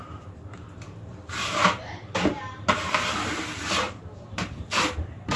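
Drywall taping knife scraping over wet joint compound on a wall, in a run of short rough strokes starting about one and a half seconds in.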